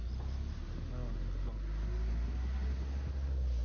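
Steady low rumble of a moving Isuzu Elf minibus and the wind, heard from its roof while it drives, growing louder toward the end.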